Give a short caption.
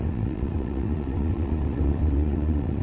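Car driving on a paved road, heard from inside the cabin.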